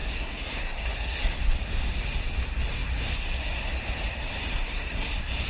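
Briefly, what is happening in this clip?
A kiteboard planing across choppy sea: a steady hiss of water and spray off the board, under a low rumble of wind on the microphone, with a few brief louder moments.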